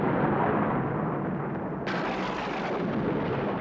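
Thunder rumbling over a dark castle title card: a loud, dense rumble, with a second crash starting sharply about two seconds in.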